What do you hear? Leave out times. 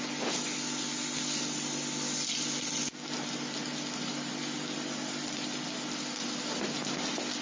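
Batter-coated chicken pieces sizzling softly in hot oil as they are spooned into the pan for shallow frying, with a few light clicks.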